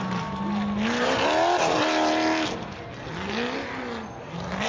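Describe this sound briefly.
Off-road race buggy's engine driven hard.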